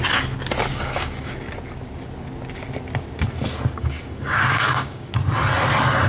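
A sheet of paper being folded and creased by hand on a table: soft rustles, then two louder swishes of paper sliding in the second half, with a short sharp click between them.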